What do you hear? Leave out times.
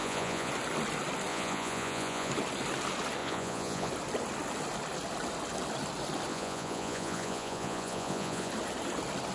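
Creek water rushing steadily over a shallow riffle and a low rock ledge.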